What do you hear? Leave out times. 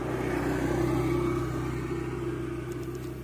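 A motor vehicle passing close by.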